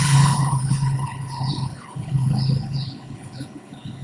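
Pen writing on paper: a few faint, short scratching strokes over a low steady hum.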